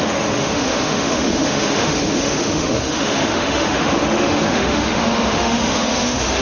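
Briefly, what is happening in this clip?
Corn-stalk chopper driven by an electric motor, running steadily while whole corn stalks are fed in and cut into fine chaff. The sound is a continuous loud mechanical noise of the spinning cutter and the stalks being chopped.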